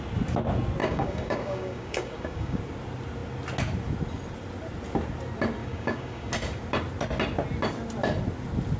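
Heavy cleaver chopping goat meat on a wooden log chopping block: sharp, irregular chops that come faster in the second half, two or three a second.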